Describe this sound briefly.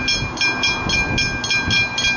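Two Westinghouse Hybrid mechanical level-crossing bells striking rapidly and continuously, a fast, even clanging with a ringing tone. This is the crossing's warning, sounding for as long as the boom gates are down.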